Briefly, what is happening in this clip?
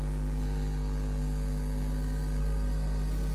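Steady electrical mains hum, a low buzz with a dense stack of overtones, unchanging throughout.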